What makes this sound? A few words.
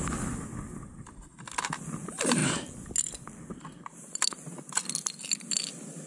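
handling noise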